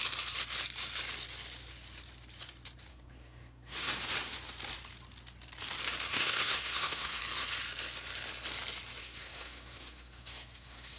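Dry leaf litter being crumbled by hand, a crackly crinkling in bouts: loudest near the start and again from about five and a half seconds in, then fainter and patchier towards the end.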